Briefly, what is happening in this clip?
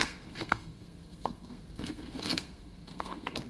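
Plastic Dolce Gusto coffee capsules clicking and clattering against each other in a cardboard box as a hand sorts through them.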